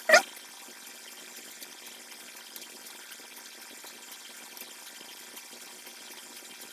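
A short laugh right at the start, then near silence: faint room tone with a few soft ticks.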